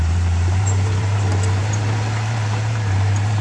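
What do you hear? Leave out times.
Heavy earthmoving machine's diesel engine running loudly.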